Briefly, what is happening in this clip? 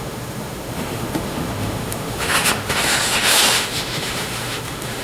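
Paper kitchen towel rustling in several short bursts.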